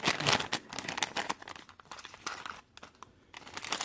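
Thin clear plastic zip bags of rings crinkling as they are handled, loudest in the first second, dying down in the middle and starting again near the end.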